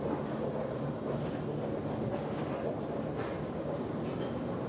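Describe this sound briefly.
Steady rumbling ambience of a metro station, with a few faint clicks scattered through it.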